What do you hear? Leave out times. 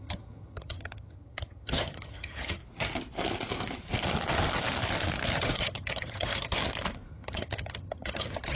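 Clear plastic bags holding a model kit's plastic runners crinkling as they are handled, in irregular bursts with several louder stretches and quieter pauses between.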